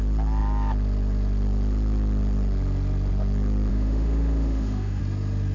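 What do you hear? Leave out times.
Polaris RZR side-by-side engine revving up and down as it crawls over rock, heard loud from inside the open cab, its pitch rising and falling several times.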